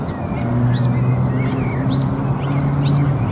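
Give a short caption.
Birds calling outdoors.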